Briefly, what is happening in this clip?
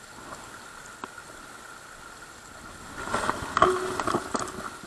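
Shallow river running over stones in a fast riffle, a steady wash of water.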